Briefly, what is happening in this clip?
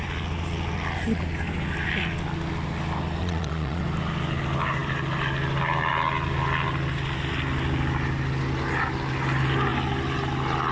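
A steady low mechanical drone, like an engine running, that holds unchanged throughout, with faint voices of people talking in the background.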